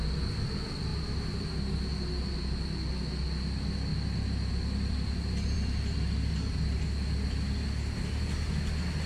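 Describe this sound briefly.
Safari tram running, heard from on board: a steady low rumble of the moving tram, with a thin high tone held steady above it.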